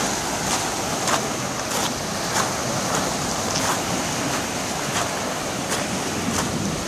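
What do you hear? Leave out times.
Small waves washing onto a pebble and shell beach, a steady hiss of surf.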